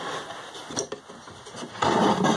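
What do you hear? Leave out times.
Workbench assembly of a wooden carriage: scattered clicks and knocks of metal bolts, washers and wooden parts being handled and fitted together.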